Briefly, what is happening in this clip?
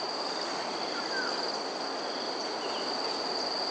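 Outdoor morning ambience: a steady, high-pitched insect drone at two even pitches, with short bird chirps scattered throughout over a steady background hiss.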